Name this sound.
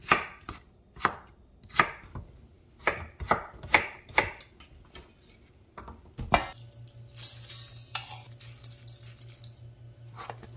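knife chopping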